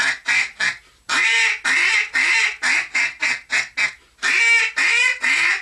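Cadence duck call blown in mallard hen comeback calls: sets of three drawn-out quacks, each followed by a quick run of shorter quacks. It is the signal for turning back ducks that are leaving.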